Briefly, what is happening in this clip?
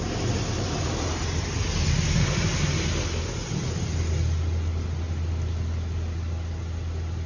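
Touch-free automatic car wash (WashWorld Razor Edge) spraying the car, heard from inside the cabin: a hiss of water jets that swells and fades several times as the spray passes over, above a steady low machine hum.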